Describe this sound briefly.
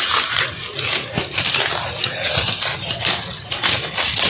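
Dry leaves and brush crackling and rustling, with irregular sharp snaps scattered through.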